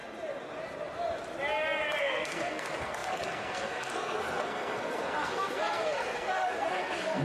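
Several voices calling and shouting over the chatter of a large hall, with scattered knocks and thuds mixed in.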